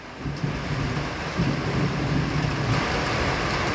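Rain falling on a waterlogged road, a steady hiss of drops splashing on standing water that starts about half a second in and grows louder near the end, with a low rumble underneath.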